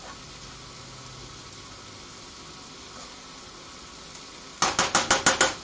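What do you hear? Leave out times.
Diced vegetables sizzling in a frying pan while being stirred with a spoon, with scattered knocks of utensils against the pan.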